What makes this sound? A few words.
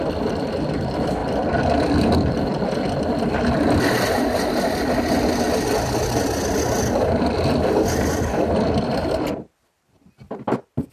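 drill press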